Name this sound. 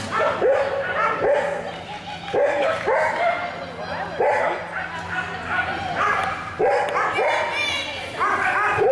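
dog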